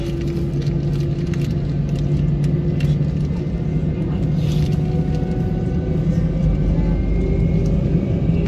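Airbus A320's IAE V2500 turbofan engines at low taxi thrust, heard from inside the cabin: a steady low rumble with a hum. In the second half a few of the engine tones slowly rise in pitch.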